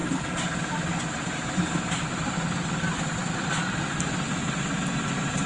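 Steady low background hum with a few faint soft clicks from raw squid being pulled apart and cleaned by hand on a cutting board.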